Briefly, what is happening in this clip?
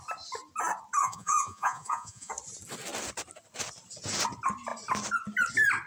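Shiba Inu puppy whining in a steady run of short high-pitched whimpers and yips.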